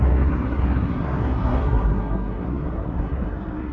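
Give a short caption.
A car drives past.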